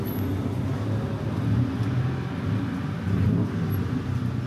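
Motor traffic on a city street: a steady low engine rumble that rises and falls a little.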